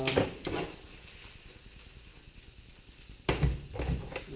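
Beef and mushrooms sizzling as they fry in a hot pan, with a utensil stirring them and one sudden knock against the pan about three and a half seconds in.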